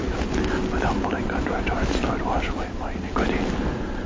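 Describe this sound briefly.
A priest's quiet prayers at the altar, spoken mostly in a whisper, with a few light clicks from objects being handled.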